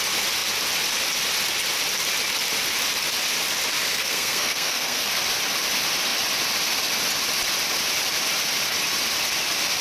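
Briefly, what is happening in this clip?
Heavy rain mixed with hail pelting a street, a dense, steady hiss of countless small impacts.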